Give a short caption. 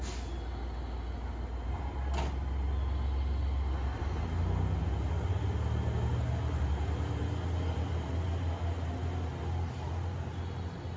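JR West KiHa 189 series diesel multiple unit running its diesel engines as it departs.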